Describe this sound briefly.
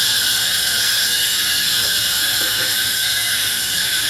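Homemade refrigerant recovery machine, a compressor salvaged from a window air conditioner, switching on and running with a steady hiss and hum as it pulls refrigerant out of a car's AC system into a recovery tank. It slowly grows quieter as the system pressure drops.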